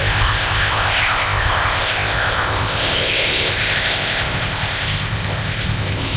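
Fighter jet's engine running loud and steady as the delta-wing jet moves along the runway, a continuous deep rumble with a hissing rush above it.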